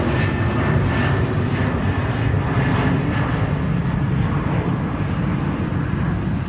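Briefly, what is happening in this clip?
Jet airliner climbing out just after takeoff.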